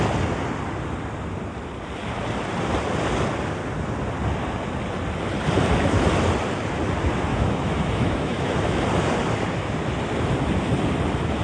Lapping waves of the sea.
Шум прибоя недалеко от устья реки Тамица.
Arkhangelskaya oblast', Russia, 15 June 2015